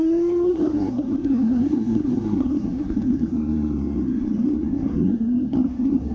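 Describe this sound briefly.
Motorcycles with open exhaust pipes running loud and steady.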